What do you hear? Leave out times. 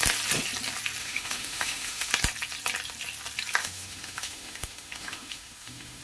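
Green chillies and grated ginger sizzling in hot mustard oil in a steel kadhai, stirred with a steel ladle that clicks and scrapes against the pan.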